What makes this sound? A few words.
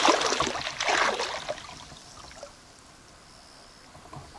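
water splashing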